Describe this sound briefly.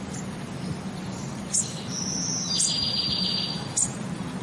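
Birdsong ambience.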